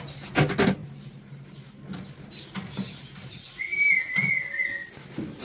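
Two sharp knocks close together, then a short wavering whistle lasting about a second and a half, falling slightly in pitch at the end.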